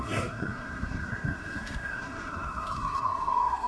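Siren wailing in a slow cycle: a single tone climbs for about two seconds and then falls away.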